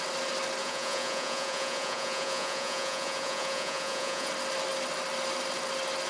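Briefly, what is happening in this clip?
Metal lathe turning a cast-iron tractor hub at slow speed, its high-speed-steel bit cutting the bore. There is a steady, even cutting noise with a constant tone running through it.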